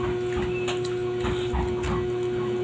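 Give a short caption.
A steady electrical hum, with a few soft clicks and smacks scattered through it from handling and eating a peeled balut (boiled fertilised duck egg).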